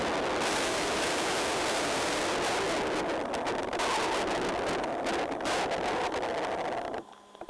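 Loud, steady rushing noise picked up by an onboard camera riding on a 6S electric RC car as it drives on a wet road: the car's running gear and the rush of air over the camera. It drops away sharply for a moment near the end, then comes back.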